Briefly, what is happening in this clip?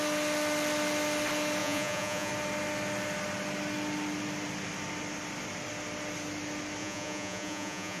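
Straw bale crushing and grinding machine, a rotary tub cutter and hammer mill in one, running while it shreds straw: a loud, steady mechanical whir with a constant hum over a rushing grinding noise.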